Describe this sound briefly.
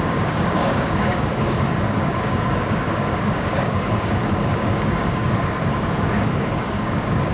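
Car driving at steady speed, heard from inside the cabin: continuous road and tyre noise with a strong low rumble.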